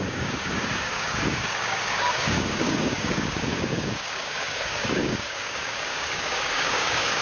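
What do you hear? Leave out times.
Muddy water splashing and sloshing around a 4x4 SUV's wheels as it drives slowly out of a flooded mud hole, with wind buffeting the microphone.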